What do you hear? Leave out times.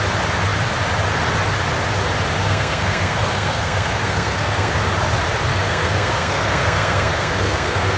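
Steady, even rushing hiss with no breaks or changes.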